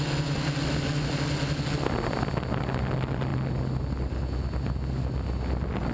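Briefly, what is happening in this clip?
Multirotor drone's electric motors and propellers humming steadily.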